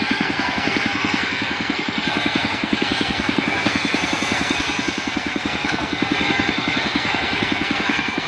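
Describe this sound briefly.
Engine of a portable circular-saw rig running steadily with a fast, even pulse, driving the large circular blade as it rips a long sengon timber lengthwise.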